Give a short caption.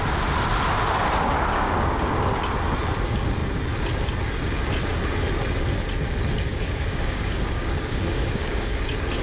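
Wind rumbling over a GoPro Hero 8's microphone on a moving e-bike: a steady, heavy low rumble with hiss that swells a few times.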